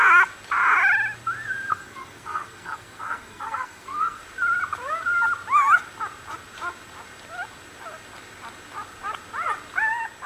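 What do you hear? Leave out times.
One-week-old Australian Bulldog puppies crying in short, high, repeated squeaks and whimpers.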